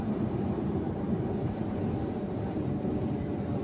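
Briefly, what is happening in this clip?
Truck engine running steadily under way, heard inside the cab as a constant low hum over road rumble.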